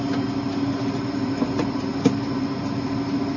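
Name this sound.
cleaver chopping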